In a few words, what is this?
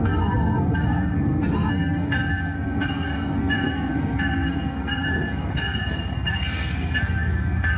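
freight train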